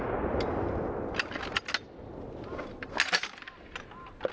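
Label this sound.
shotgun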